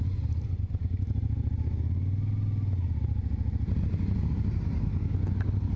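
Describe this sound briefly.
Suzuki Gladius 400's V-twin engine running at low revs with an even throb as the motorcycle pulls away and rides slowly out onto the street.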